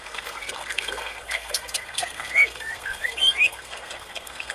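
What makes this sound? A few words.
shama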